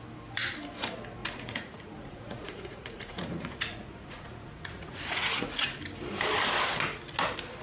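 A pry tool scraping and levering along the seam of a Lenovo ThinkPad T470s base cover to unclip it. A few sharp clicks come first, then two longer rasping scrapes in the second half.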